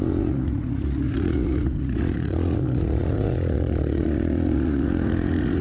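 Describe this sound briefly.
Kawasaki KLX pit bike's single-cylinder four-stroke engine running under load close to the microphone, its pitch rising and falling again and again as the throttle is opened and eased off.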